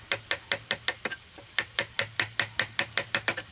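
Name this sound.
chisel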